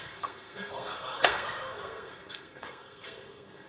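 Small spoon stirring cake batter in a ceramic mug, with a few light clinks against the mug, the sharpest about one and a half seconds in.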